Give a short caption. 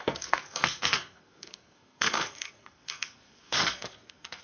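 A blue model toy car being stomped and crushed under sneaker soles: repeated irregular crunching and cracking of its body, with loose wheels, screws and small broken parts clinking and skittering on a stone tile floor.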